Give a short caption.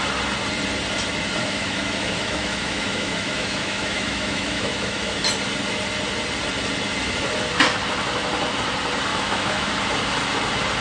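Belt-driven wood lathe running steadily, its overhead belts and pulleys humming, while a handwheel-fed cutter bores out the hollow of a wooden mortar blank.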